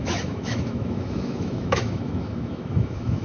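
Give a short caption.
Short buzzing bursts from an RC model jet's control-surface servos moving the flaps and elevons, about a dozen at irregular intervals, over a low wind rumble.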